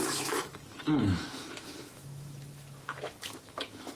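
Close-up mouth sounds of eating a smoked turkey leg: a bite tearing into the meat at the start, then a low 'mm' of enjoyment falling in pitch, a held hum, and wet chewing with small smacks near the end.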